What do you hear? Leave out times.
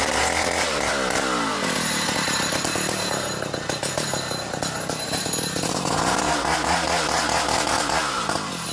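Home-built chainsaw mill running.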